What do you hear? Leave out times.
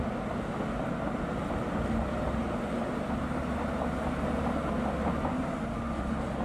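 Old bulldozer at work.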